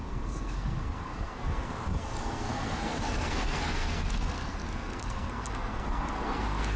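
Road traffic: cars driving past close by, a steady low rumble of engines and tyres that swells as a car passes about halfway through and again near the end.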